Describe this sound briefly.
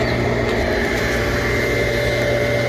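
Water rushing through a brass ball valve on an irrigation supply line as the valve is opened.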